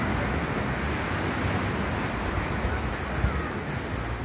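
Steady wash of ocean surf: an even, continuous rush of noise.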